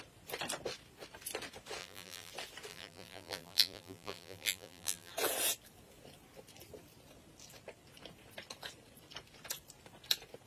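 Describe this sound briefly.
A person chewing and smacking on soft braised pork belly: many short, irregular wet mouth clicks.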